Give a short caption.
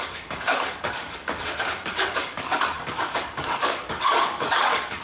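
A man breathing hard in quick, noisy puffs while doing mountain climbers.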